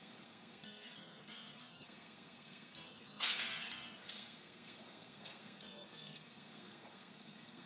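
Morse code keyboard's small buzzer sounding high single-tone sidetone beeps as the key is pressed: a group of four, another group of four, then two.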